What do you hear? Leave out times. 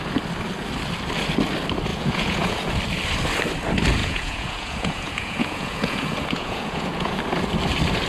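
Mountain bike riding a rough, muddy woodland trail: wind buffeting the camera's microphone, with tyre noise and scattered clicks and knocks from the bike over the rough ground.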